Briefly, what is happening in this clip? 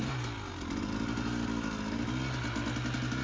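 Enduro motorcycle engine running close by, revved up and down again and again as the throttle is blipped while riding off-road.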